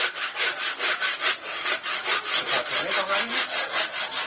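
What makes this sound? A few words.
handsaw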